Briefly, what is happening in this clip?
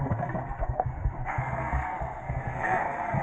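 Muffled underwater sound of a swimming pool through a GoPro's waterproof housing: water churning and gurgling around the camera as people move and kick in the pool.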